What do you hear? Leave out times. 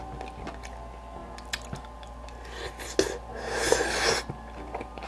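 Close-up chewing and biting of food: faint wet mouth clicks throughout.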